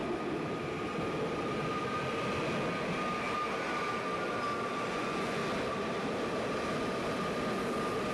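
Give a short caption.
Koleje Śląskie electric multiple unit arriving at a station platform.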